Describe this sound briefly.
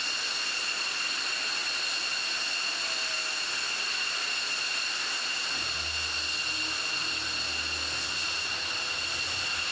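F-16 fighter jets' engines idling on the ramp: a steady, loud, high-pitched whine made of several held pitches.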